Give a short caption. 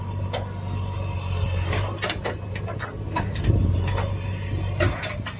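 Plastic toy loader bucket scraping and scooping through sand.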